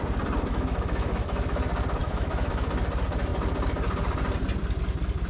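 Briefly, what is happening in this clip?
Farm tractor engine running steadily while the tractor backs up with a loaded front-loader bucket.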